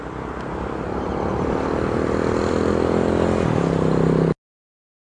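An engine running and growing steadily louder as it draws closer, then cutting off suddenly near the end.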